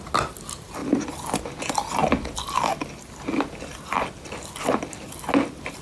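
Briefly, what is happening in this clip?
A person chewing a mouthful of white clay close to the microphone.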